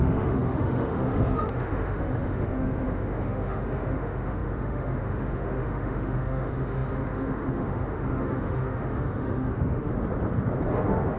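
An engine running steadily at an even pitch, under a haze of travel and wind noise.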